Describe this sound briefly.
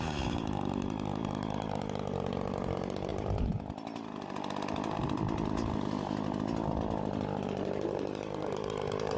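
Two-stroke petrol chainsaw cutting through the trunk of a fir tree, its engine revving up and down again and again as the chain bites.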